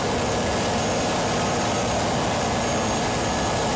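Marine diesel engines and engine-room machinery running inside a ship's engine room: a loud, steady din with no letup.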